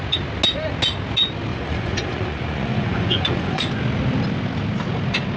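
Sharp metallic clinks and taps of metal parts against a bare 4D56 diesel engine block as it is being reassembled, about nine in irregular clusters, each with a brief ring, over a steady low shop hum.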